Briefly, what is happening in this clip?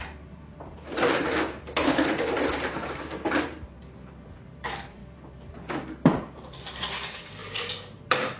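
Ice cubes rattling and clinking as they go into a cocktail glass.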